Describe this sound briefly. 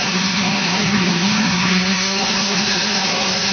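Random orbital sander running steadily on a bare pine board, a constant motor whine with a hiss of abrasive.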